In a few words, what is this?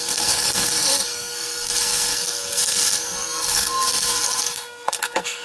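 rotary tool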